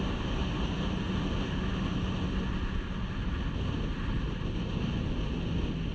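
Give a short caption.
A 2003 Yamaha R6's inline-four engine runs at a steady cruise with heavy wind rushing over the helmet-cam microphone.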